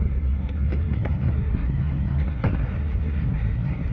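Twin piston engines of a Cessna 310 running with a steady low drone, with a few brief clicks about one, one and a half and two and a half seconds in.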